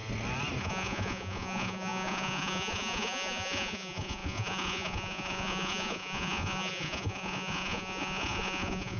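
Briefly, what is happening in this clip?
Close-up onboard sound of an FG Marder 25 cc two-stroke petrol RC buggy engine, revving up and down over and over.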